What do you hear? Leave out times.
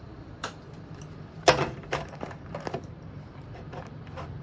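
Rubik's cube being handled and turned.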